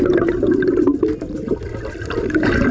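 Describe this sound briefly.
Muffled underwater sea noise picked up by a submerged camera.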